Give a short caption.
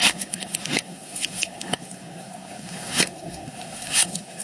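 Burning logs crackling and popping, played backwards: irregular sharp snaps, a few much louder than the rest, over a faint steady low hum.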